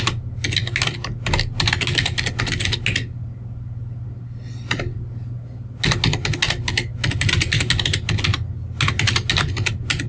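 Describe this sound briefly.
Typing on a computer keyboard.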